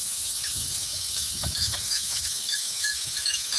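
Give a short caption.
Chopped onion and vegetables sizzling as they hit hot oil in an aluminium pot.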